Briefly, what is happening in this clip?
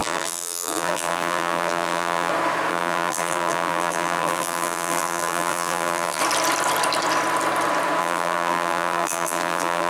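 A spoon scraping and tapping inside a wire-mesh sieve as soaked pinole is pressed through it into a pot of milk, with quick runs of sharp ticks.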